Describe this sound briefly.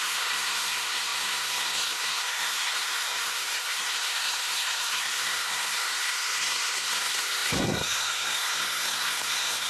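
Corded electric drill running steadily with a small wheel in its chuck, scuffing the bare cast aluminium of an intake manifold to prep it for wrinkle paint. The motor whines at an even pitch over the hiss of the wheel on the metal.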